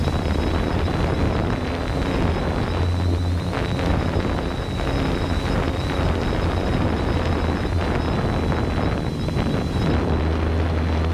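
Wind buffeting the microphone of the camera on a flying 3DR Solo quadcopter, over the steady hum of the drone's motors and propellers, with a thin, steady high whine.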